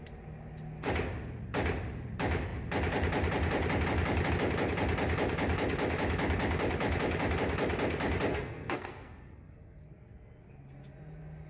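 AR pistol fired in an echoing indoor range: three single shots, then a long fast string of shots lasting about six seconds, then one last shot. The gun is being test-fired on a freshly changed buffer spring, meant to cure its failures to go into battery.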